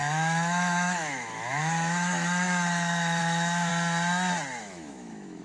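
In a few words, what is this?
chainsaw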